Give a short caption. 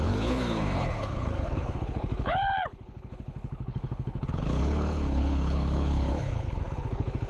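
Yamaha WR250R dual-sport motorcycle's single-cylinder four-stroke engine under load on trail, revving up and down over and over as the throttle is worked.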